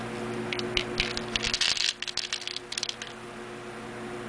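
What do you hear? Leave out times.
Small cut pieces of painted dryer-vent tubing clicking and clattering against each other as they are handled.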